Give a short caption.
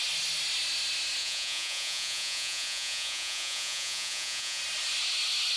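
A few light clicks and taps.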